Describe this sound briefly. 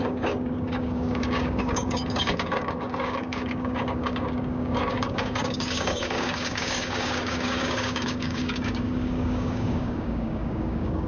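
Peterbilt rollback tow truck running.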